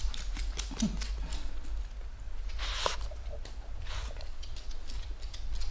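Microphone handling noise as the camera rubs and bumps against a dog's fur: low rumbling, with rushing scrapes about two and a half seconds in and again near the end, and scattered light clicks.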